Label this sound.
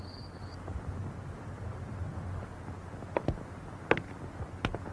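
footsteps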